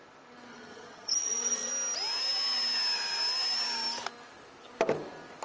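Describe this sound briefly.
Power drill drilling through the plastic snowmobile hood at the vent's mounting hole.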